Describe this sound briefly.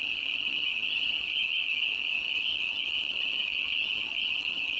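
Dense chorus of spring peepers: countless short, high, rising peeps overlapping into one steady, unbroken wall of sound.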